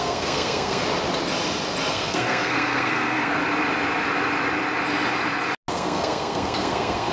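Mechanical three-roller symmetrical plate rolling machine running under load, its gear-driven bottom rolls turning and bending a steel plate: a steady mechanical running noise. There is one sharp click about two seconds in, and the sound cuts out for a split second near the end.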